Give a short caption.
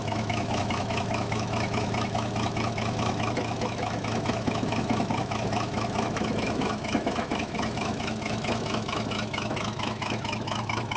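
Engine of a small narrow-gauge locomotive running steadily as it pulls along the track, heard close to its upright exhaust pipe, with rapid, even exhaust pulses.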